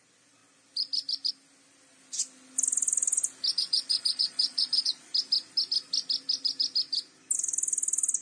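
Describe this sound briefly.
Sunbird (kolibri ninja) singing.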